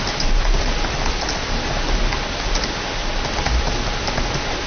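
Typing on a computer keyboard: a run of irregularly spaced key clicks.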